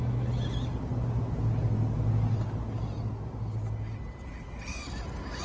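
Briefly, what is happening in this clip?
Axial SCX24 micro RC crawler's small electric motor and gears running as it crawls over dirt and rocks, with scattered small clicks.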